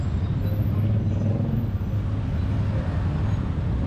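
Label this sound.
traffic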